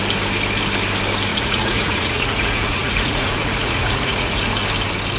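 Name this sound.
water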